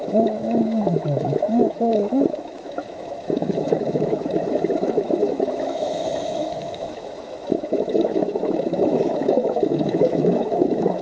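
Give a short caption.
Muffled underwater gurgling and bubbling heard through an underwater camera housing, full of short pitch sweeps.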